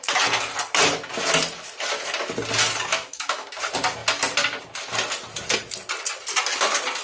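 Power supply cables and their connectors clattering and scraping against the sheet-steel PC case as they are handled and pulled through it: a run of irregular metallic knocks and rattles, the loudest about a second in.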